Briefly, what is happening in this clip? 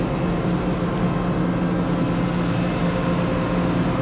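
Engine machinery running steadily, a constant hum made of several held tones.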